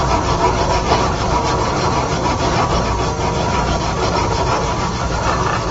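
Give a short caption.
Wire brush scrubbing bare copper tubing in quick back-and-forth strokes, a steady scratchy rubbing. It is cleaning the tube's surface down to bright metal so the piercing valve's gasket can seal.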